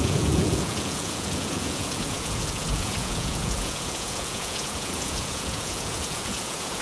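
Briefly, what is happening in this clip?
Steady heavy rain drumming on a metal (tin) roof.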